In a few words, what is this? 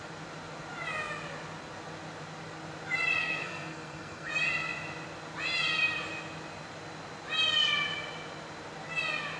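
cat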